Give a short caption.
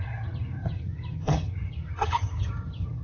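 A cleaver chopping into the husk of a green coconut.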